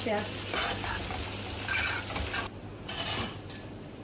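Spaghetti sizzling in a hot aluminium sauté pan while metal tongs scrape and clink against the pan, a few sharp clatters in the first three seconds, over a steady low hum.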